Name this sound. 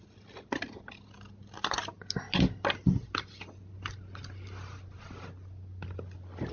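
paper stickers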